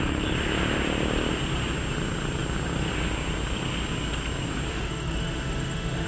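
Wind buffeting the camera's microphone: a steady low rumble with hiss over it.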